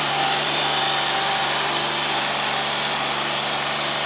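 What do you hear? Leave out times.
Bobcat 463 skid-steer loader's diesel engine running steadily at working revs while the loader moves soil and rocks.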